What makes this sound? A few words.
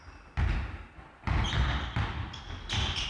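basketball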